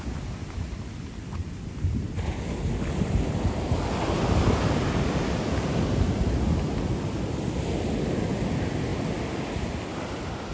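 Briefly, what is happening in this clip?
Ocean shore break.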